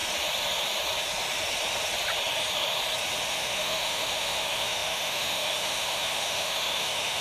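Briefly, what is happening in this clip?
Handheld gas torch burning with a steady hiss, heating the carburetor body to free a seized brass plug.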